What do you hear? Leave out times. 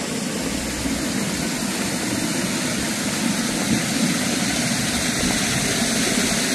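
Steady outdoor street background.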